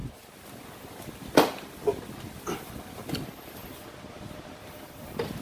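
A few short, light clicks and knocks of metal tools being handled, the sharpest about one and a half seconds in: a hex bit socket and impact wrench being readied on a motorcycle brake disc bolt. The impact wrench is not running.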